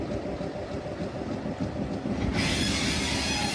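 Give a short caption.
Sri Lanka Railways Class M10A diesel locomotive passing close by.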